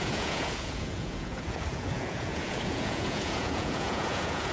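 Ocean surf breaking and washing around the shallows, with wind rumbling on the microphone; the wash surges louder at the start and again near the end.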